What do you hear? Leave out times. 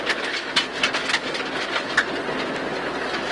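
Rally car at speed on a gravel stage, heard inside the cabin: the engine running under load with a steady drone, over a constant rattle of gravel and stones hitting the underbody, with sharp knocks scattered through.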